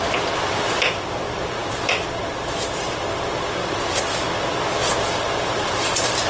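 Kitchen knife chopping vegetables on a wooden cutting board: a few irregular knocks of the blade on the board, the two loudest about a second apart near the start and softer ones later, over a steady room hiss.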